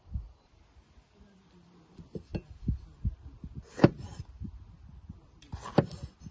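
Large cleaver-style knife chopping through a red bell pepper onto a wooden cutting board: a few sharp knocks, the loudest about four and six seconds in, with lighter taps between. Low thumps and rumble lie under them.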